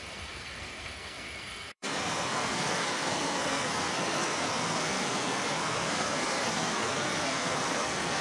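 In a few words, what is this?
waterfall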